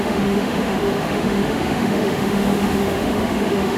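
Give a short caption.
Steady mechanical hum, like a small motor or fan running.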